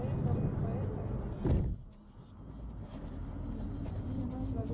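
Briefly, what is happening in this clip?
Riding inside a moving city bus: a steady low engine and road rumble, with passengers talking in the background.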